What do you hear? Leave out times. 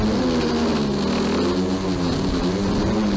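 DJI Flame Wheel multirotor's brushless motors and propellers buzzing, heard from the onboard camera. Several tones rise and fall together as the craft manoeuvres.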